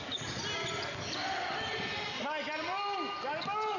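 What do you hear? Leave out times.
Basketball game in a large gym: a ball dribbling on a hardwood court among the indistinct voices of players and spectators, all echoing in the hall.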